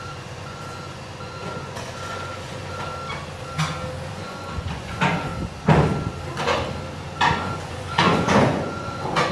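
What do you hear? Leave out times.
Komatsu PC228US excavator's diesel engine running as it drives onto a low-loader trailer.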